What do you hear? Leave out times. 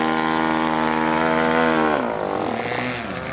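Radio-control model airplane engine running and being throttled up and down.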